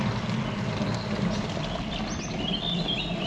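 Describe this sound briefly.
Wind buffeting the microphone of a bicycle-mounted camera while riding uphill, a steady low rush.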